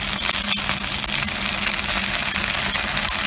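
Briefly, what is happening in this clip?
Takoyaki batter balls sizzling in oil in a takoyaki plate: a steady crackling hiss.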